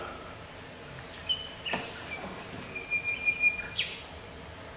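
Recorded birdsong played back in the theatre: a few short whistled chirps, then a long steady whistled note about three seconds in, ending in a quick chirp.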